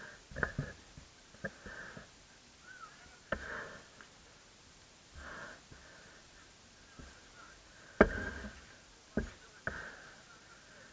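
Football match play: a string of irregular sharp thuds of the ball being kicked and struck, the loudest about three-quarters of the way through, with faint distant calls between them.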